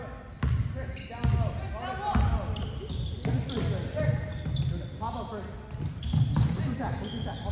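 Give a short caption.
A basketball bouncing on a hardwood gym floor during play, amid indistinct shouting from players and spectators.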